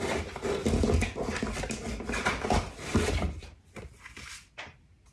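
Paper and cardboard packaging rustling and knocking as items are handled in a shipping box, busy for the first three seconds or so, then a few soft separate rustles and clicks.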